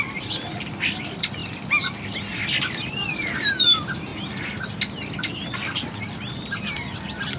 Soundscapes > Nature
Moorland Park, Cardiff - Birds Chatter and Sing
Birds chatter and sing in the brambles in Moorland Park, Splott, Cardiff. January.